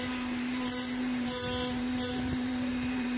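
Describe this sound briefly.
A 775 double-ball-bearing brushed DC motor spinning a small plastic fan blade at high speed, giving a steady, even hum.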